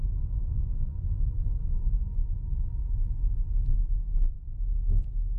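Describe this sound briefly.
Steady low rumble of a car's engine and tyres on the road, heard from inside the moving car.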